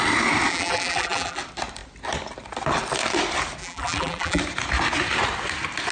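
A small Victorinox pocketknife blade slitting a cardboard mailer's flap, a steady scratchy cutting sound for about two seconds. Then the cardboard is torn open and handled, with a run of sharp crackles and taps.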